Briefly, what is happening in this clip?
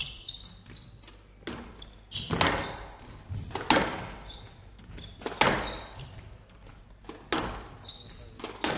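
A squash rally: the ball is struck by rackets and cracks off the walls.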